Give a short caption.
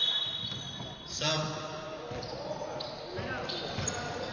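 Basketball being dribbled during a game, with players and spectators calling out and chattering, echoing in a large sports hall.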